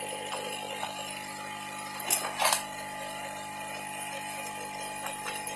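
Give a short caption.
Steady electrical hum with a few sharp clicks of handling on the workbench.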